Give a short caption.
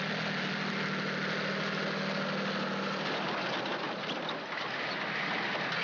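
Motor vehicle engines on a film soundtrack.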